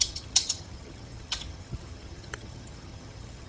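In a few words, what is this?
mouse and keyboard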